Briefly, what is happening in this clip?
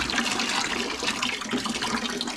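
Water left in the house supply pipe pouring and splashing into a plastic bucket as the pressure reducing valve's union is unscrewed, with a few knocks along the way.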